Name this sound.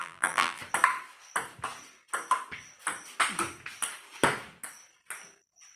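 table tennis ball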